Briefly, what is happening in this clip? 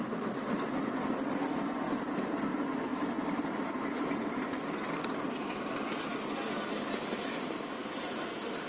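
A freight train of covered goods wagons rolls by on the rails in a steady rumble of wheels.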